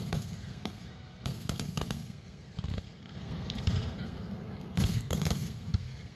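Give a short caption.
Aerial fireworks shells bursting in a rapid, continuous finale barrage: dozens of sharp bangs following close on one another over a low rumble.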